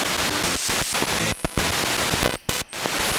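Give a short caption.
Spirit box sweeping through radio stations.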